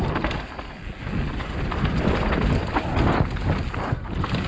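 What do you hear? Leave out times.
Wind buffeting the on-bike camera microphone over the clatter of a mountain bike descending a dry, rocky dirt trail at speed, with many short knocks and rattles from the bike and tyres on the rough ground.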